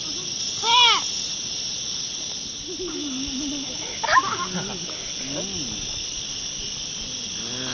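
A steady high-pitched chorus of insects, with children's short high calls and shouts over it. One loud shout comes about half a second in, and another sharp cry about four seconds in.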